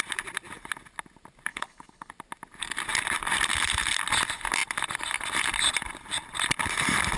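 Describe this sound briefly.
Constant rubbing, rattling and knocking of a GoPro camera loosely strapped to a moving dog.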